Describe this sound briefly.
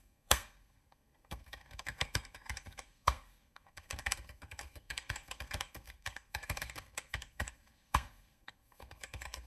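Fast typing on a computer keyboard.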